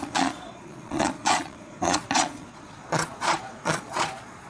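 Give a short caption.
Hand tin snips cutting through sheet metal.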